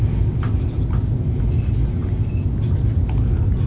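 Marker pen writing on a glass lightboard: a series of short strokes as small arrows are drawn onto a diagram, over a steady low hum.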